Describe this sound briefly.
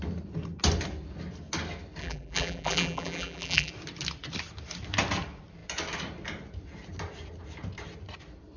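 Hand work on a gas range connection: a flexible gas connector's flare nut being threaded onto the range's inlet fitting and an adjustable wrench set against it, giving irregular small clicks, taps and scrapes of metal parts being handled.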